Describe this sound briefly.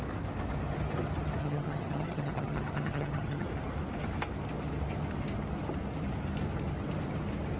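Bucket wheel excavator digging coal: a steady, heavy mechanical rumble with a dense clatter and scattered sharp clicks of coal falling from the buckets.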